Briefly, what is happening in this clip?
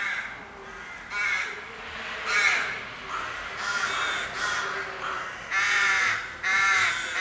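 Rooks at a rookery cawing, many harsh calls overlapping.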